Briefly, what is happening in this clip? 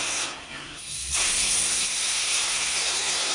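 Aluminium pressure cooker venting steam through its weight valve in a loud hiss, with frothing water sputtering out around the weight.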